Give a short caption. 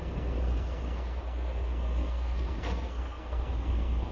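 Heavy diesel earthmoving machinery running steadily under load.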